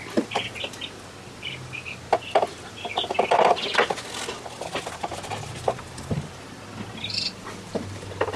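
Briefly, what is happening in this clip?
Hands working on a small wooden model boat hull at a workbench, with tape and a paintbrush.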